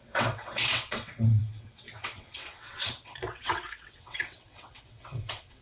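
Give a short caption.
A watercolor paintbrush being cleaned: swished in water and blotted and wiped on a paper towel. Irregular small clicks and knocks of art supplies being handled and set down on the tabletop run through it.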